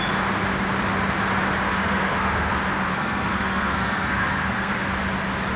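Steady outdoor background noise with a constant low hum, unchanging in level.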